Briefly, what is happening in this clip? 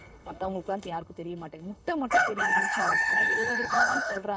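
A flock of Kadaknath (black-meat) chickens clucking in short repeated calls.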